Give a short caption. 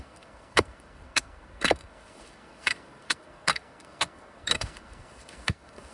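Wind and falling snow hissing, with a few scattered sharp knocks.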